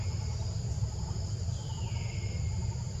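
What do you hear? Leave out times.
Forest ambience: a steady high insect buzz.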